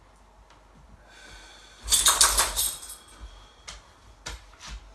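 Dog's collar tags jingling: a rapid metallic rattle about two seconds in, lasting about a second, then a few single clinks.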